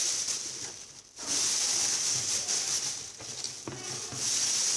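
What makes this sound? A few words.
plastic bag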